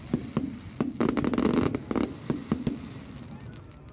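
Aerial firework shells bursting in quick succession: repeated sharp bangs, with a dense rapid volley about a second in, thinning out toward the end.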